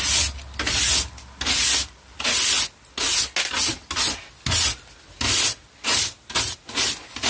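Hand brush sweeping a plywood workbench top, with brisk repeated strokes about two a second.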